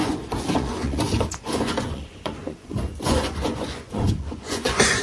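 Felt lining pieces being pressed by hand into a steel tool box tray: faint rubbing with small scattered taps and clicks against the metal.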